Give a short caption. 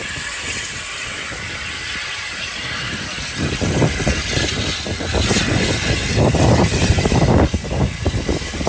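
LSWR T3 class 4-4-0 steam locomotive pulling away.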